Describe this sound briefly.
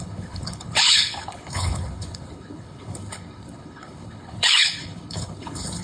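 Quaker parrot bathing in a shallow dish of water under a trickling kitchen faucet: bursts of splashing and wing flapping.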